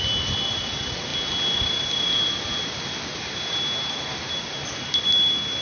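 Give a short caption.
Bell-shaped wind chimes ringing in the breeze: two close high tones sounding together and overlapping.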